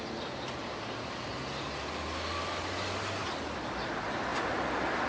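Car engine running as a car drives slowly up a city street, over a steady background of traffic noise; the sound grows a little louder near the end.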